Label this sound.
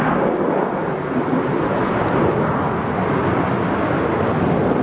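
jet airliner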